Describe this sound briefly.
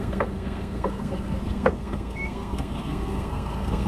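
A steady low motor hum over a low rumble.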